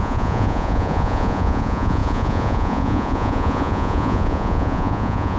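City street traffic: cars driving past on the road, a steady rush of tyres and engines, with one engine's tone coming up about halfway through.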